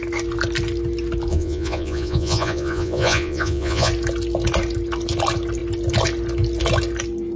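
Wooden spoon stirring thick chili in a stainless-steel cooker pot: irregular wet squelches and plops with light knocks of the spoon, stopping shortly before the end. A steady low hum runs underneath.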